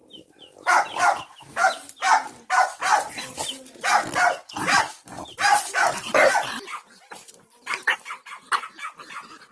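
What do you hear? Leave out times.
A puppy barking and yipping over and over in short quick runs.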